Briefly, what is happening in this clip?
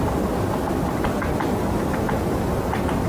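Woodpecker tapping at wood with its bill: irregular single taps and short quick clusters, not an even drumming roll, over a steady low background hiss.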